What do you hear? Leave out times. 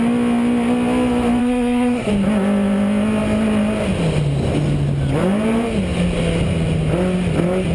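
Race car's engine heard from on board while it laps a dirt track.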